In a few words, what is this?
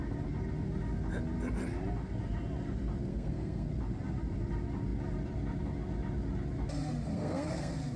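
race cars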